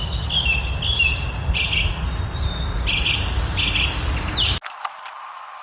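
A small songbird singing outdoors in repeated short whistled phrases, some with falling notes, over a low rumble of background noise. Both stop abruptly about four and a half seconds in, leaving only faint clicks.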